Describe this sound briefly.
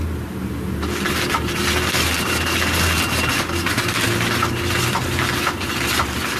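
Catch Me If You Can 2 electric cat toy running in automatic mode: its motor-driven wand sweeps around under the fabric cover, scratching and rustling against it with a faint motor whine.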